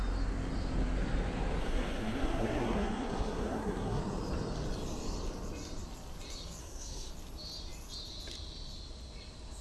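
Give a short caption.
Cicadas buzzing in a steady chorus, with pulsing high calls, over low wind rumble on the microphone of a moving bicycle.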